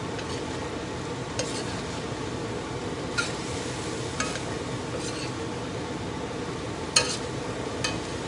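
String beans, beef and peppers sizzling in a stainless steel skillet while a spatula stirs them, with sharp scrapes and clinks of the spatula against the pan several times.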